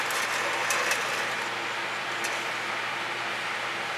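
Steady low hum and hiss of background noise, with a few faint clicks.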